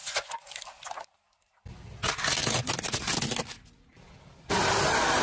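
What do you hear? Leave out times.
A car tyre rolling over and crushing things one after another, in several separate stretches of crackling, crunching and snapping with short silent breaks between them.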